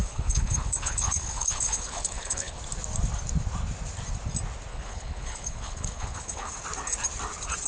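Dogs making small vocal sounds as they chase and play, over a low rumble on the microphone, with scattered sharp high ticks.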